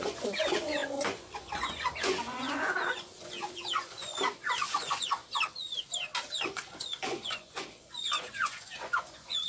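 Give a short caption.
Chickens calling on and off.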